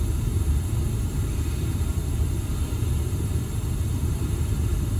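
Steady low rumble with no distinct events, and a faint thin high tone running through it.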